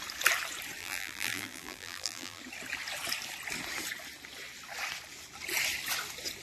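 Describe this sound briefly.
Small wavelets lapping softly over a shell-and-gravel beach at the water's edge, with faint scattered clicks and trickles.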